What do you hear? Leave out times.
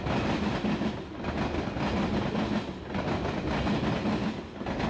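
Freight train of ethanol tank cars rolling past close by: a loud, continuous rumble and clatter of steel wheels on rail, with a regular clickety-clack beat as the wheels cross rail joints.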